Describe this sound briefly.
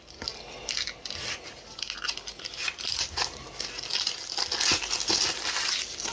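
Hands opening a Funko Soda collectible can and unwrapping its contents: packaging crinkling and tearing.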